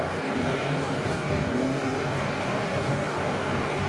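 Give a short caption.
Lifted Jeep Cherokee's engine running at fairly steady revs under load as it drives through deep mud, its tyres churning the mud.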